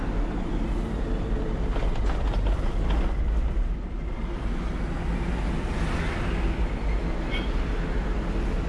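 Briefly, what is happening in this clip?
Lorry on the move, heard from its cab: a steady low rumble of engine and road noise that swells slightly now and then.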